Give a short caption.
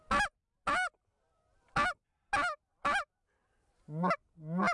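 A short-reed goose call blown in a long series of Canada goose honks and clucks. Each note breaks from a low tone up into a sharp high honk, coming singly or in quick pairs, about two dozen in all with short pauses between them.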